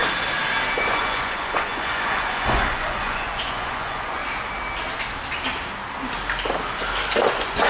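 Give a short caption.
Footsteps and handling bumps of someone walking with a handheld camera over a hard shop floor, against quiet room tone.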